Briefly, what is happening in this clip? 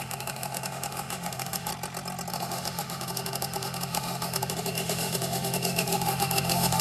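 Tohatsu outboard motor running steadily with a modified lower unit, its brass chopper propeller spinning half out of the water and splashing.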